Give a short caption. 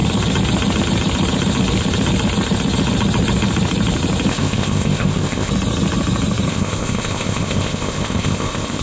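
Stuart 10H single-cylinder model steam engine (¾ in bore by ¾ in stroke) running steadily on 4 psi of compressed air, making a fast, even beat of exhaust puffs and working parts.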